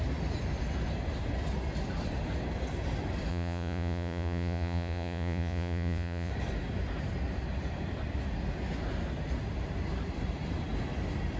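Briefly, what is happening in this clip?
Freight train's hopper and tank cars rolling past: a loud, steady rumble of steel wheels on rail with clickety-clack.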